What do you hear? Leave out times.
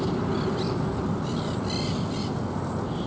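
Bird calls: a run of short repeated calls.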